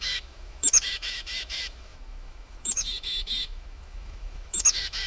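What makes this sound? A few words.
chickadee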